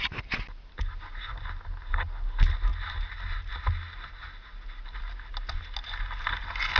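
Wind and riding vibration buffeting a helmet-mounted camera's microphone as a low, steady rumble, with scattered knocks and brush scraping past.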